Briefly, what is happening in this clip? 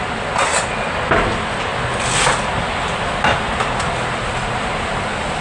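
A knife knocking on a wooden cutting board about half a dozen times at irregular intervals while leafy greens are cut.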